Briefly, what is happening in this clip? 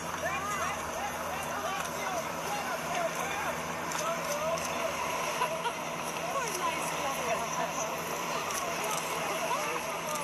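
Indistinct voices talking throughout, no words clear, over a steady hum and hiss.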